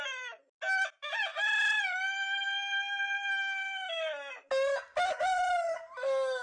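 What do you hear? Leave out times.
Roosters crowing one after another, about ten crows from several different birds. Some crows are short.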